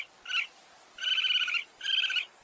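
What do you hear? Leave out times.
Raccoon chittering.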